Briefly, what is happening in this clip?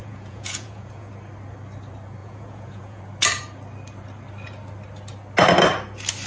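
Silicone spatula scraping brownie batter from a glass bowl into a parchment-lined glass baking dish.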